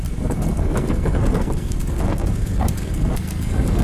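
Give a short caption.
A motorcycle engine running steadily.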